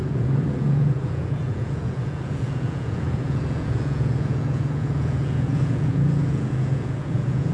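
Panasonic F-EY1511 ceiling fan running: a steady low hum with a rushing noise over it.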